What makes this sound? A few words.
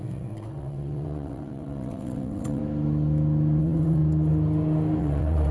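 engine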